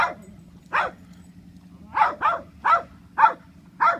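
A dog barking six times: two single barks, then a quicker run of four about half a second apart.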